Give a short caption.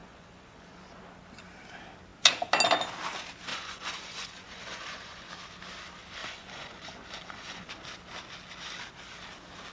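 Scattered light metal clinks and taps as parts and tools are handled on the lathe.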